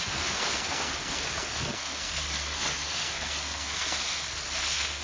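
Water rushing and splashing past a Lagoon 450 sailing catamaran's hull under way, with strong wind buffeting the microphone as a steady low rumble.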